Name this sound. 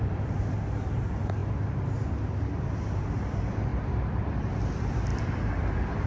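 engine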